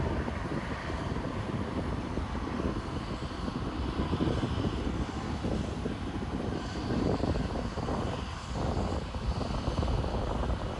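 Jet aircraft noise at an airport: a steady rumble that swells unevenly, with a faint high whine over it.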